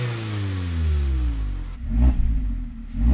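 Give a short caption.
A 2019 Mazda MX-5 Miata's 2.0-litre four-cylinder engine, revved over and over with the car standing still, heard from just behind the tailpipes.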